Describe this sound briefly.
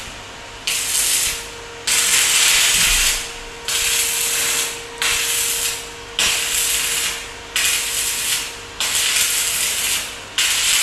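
Electric arc welding on a steel lift-cage frame.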